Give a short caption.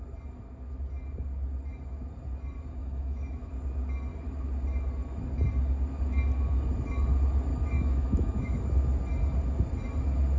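New Jersey Transit diesel locomotive No. 4105 approaching, its engine's heavy low rumble growing louder. Its multi-note air horn sounds one short blast.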